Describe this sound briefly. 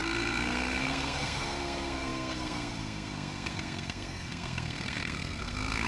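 KTM 450 SMR supermoto's single-cylinder four-stroke engine at race pace, its pitch rising repeatedly as it accelerates through the gears and dropping off under braking into corners.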